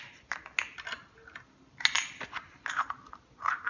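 Hollow plastic Easter egg halves being handled and pried apart, making a scattered run of light clicks and taps.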